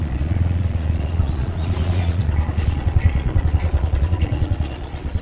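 A motorcycle engine running with a quick, even pulsing beat, growing louder to a peak about two and a half to four and a half seconds in and easing off near the end.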